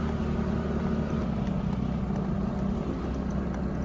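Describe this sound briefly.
SYM motorbike engine running steadily under throttle, pulling uphill, with the hiss of riding through the air.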